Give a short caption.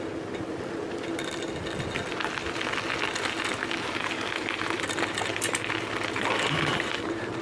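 Bicycle being ridden along a rough, patched tarmac lane: steady tyre and riding noise with frequent rattles and clicks over the bumps, louder in a couple of stretches.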